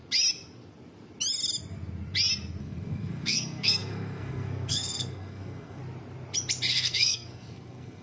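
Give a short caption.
Caged blue-winged leafbird (cucak cungkok) singing.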